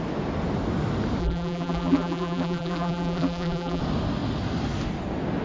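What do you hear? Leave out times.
Whitewater of a mountain river rushing over rocks and cascading through a granite gorge below a footbridge, a steady, unbroken rush of water.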